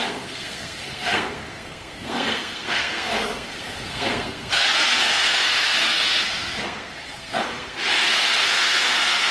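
Steam locomotive 60163 Tornado, a Peppercorn A1 Pacific, blowing off steam: a few short, irregular puffs, then about halfway a sudden loud, steady hiss of escaping steam that eases off briefly and comes back for a second long blast.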